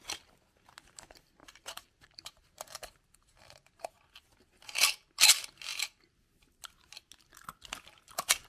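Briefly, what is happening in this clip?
Crinkly plastic candy wrappers rustling and crackling as they are handled.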